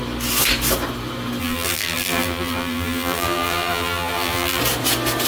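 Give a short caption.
Kitchen knife slicing an apple and knocking down onto a plastic cutting board.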